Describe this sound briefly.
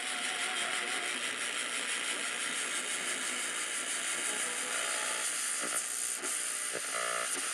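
RCA AR-77 tube shortwave receiver's loudspeaker giving out steady static and hiss between stations, with faint whistling tones drifting in and out.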